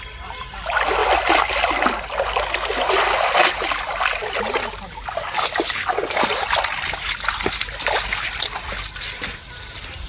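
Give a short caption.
Water splashing and dripping as a wet cast net is hauled in by its rope and lifted out of a shallow river.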